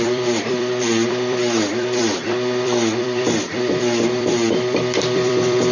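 Electric motor driving a wire wheel: its steady hum sags briefly about twice a second as an angle grinder housing is pressed against the wire brush, each press a short scratchy rasp. For the last couple of seconds the wheel spins freely with a steady hum, with one sharp click about five seconds in.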